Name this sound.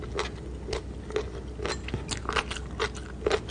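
chewing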